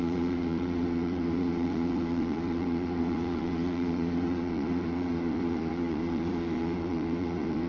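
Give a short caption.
A tree crew's wood chipper engine running steadily, heard muffled through window glass.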